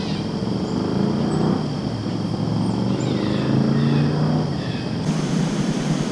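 Black bears at a bait barrel making low, pitched vocal sounds in several stretches until about five seconds in. A steady high whine and a few short bird chirps sit behind them, and near the end everything gives way to a plain hiss.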